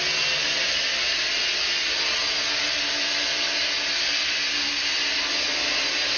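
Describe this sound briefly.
J Perkins Twister toy quadcopter's small electric motors and propellers whining steadily in flight, the pitch wavering a little as the throttle changes.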